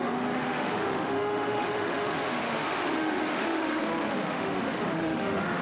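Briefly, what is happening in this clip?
A pack of late model stock cars racing by, their V8 engines running at high revs, several engine notes overlapping and shifting in pitch.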